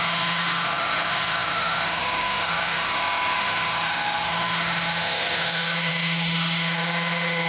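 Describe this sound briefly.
Electric detail sander running against a pallet board.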